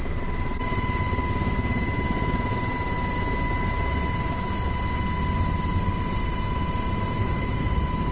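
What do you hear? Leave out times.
UH-60 Black Hawk helicopter running close up.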